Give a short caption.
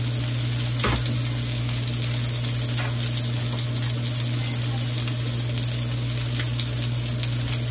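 Chicken kabab patties sizzling steadily as they shallow-fry in oil in a frying pan, with a few sharp knocks scattered through.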